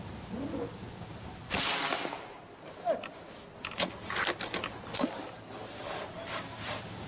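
A Reximex Throne PCP air rifle in 5.5 mm (.22) fires one sharp shot about one and a half seconds in, sending a 31-grain Beta Solid pellet downrange. A few seconds later comes a quick run of small metallic clicks as the rifle is cycled to load the next pellet.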